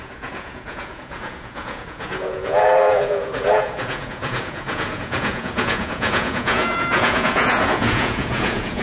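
NSW 32-class steam locomotive 3265 working hard under a train, its exhaust beats making a steady rapid rhythm. About two seconds in, its steam whistle sounds one long chord-like blast, then a short one. The loudest rush of steam and running noise comes as the engine passes close by.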